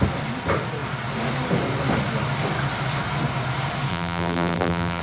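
Restaurant room noise: a steady low hum and even hiss, with a couple of light knocks about a quarter and three quarters of a second in.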